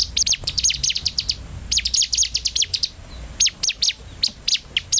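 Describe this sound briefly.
Bar-winged prinia (ciblek) singing.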